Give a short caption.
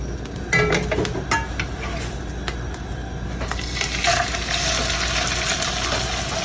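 Salmon fillets sizzling in a nonstick frying pan.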